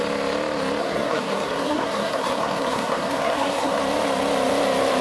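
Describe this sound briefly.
Turbocharged diesel pickup engine at full throttle pulling a sled, its pitch wavering and rising in level as the truck digs down the track.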